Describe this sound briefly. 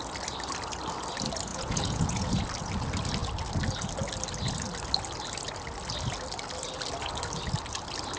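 Garden pond waterfall: water splashing and dribbling steadily in several thin streams off a stone ledge into the pond. A few short low rumbles of wind on the microphone come and go.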